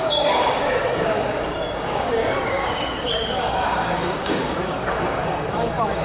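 Table tennis balls clicking off bats and tables, a few sharp knocks, over background talk in a large, echoing hall.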